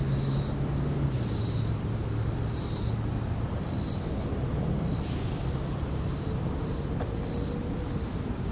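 Insects buzzing in a regular pulsing rhythm, a high buzz roughly every second, over a low steady hum and rumble.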